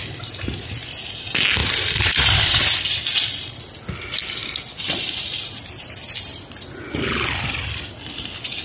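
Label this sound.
rustling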